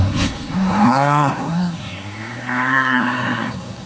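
Beef cows mooing: two calls, a short, louder one about a second in and a longer, fainter one in the second half.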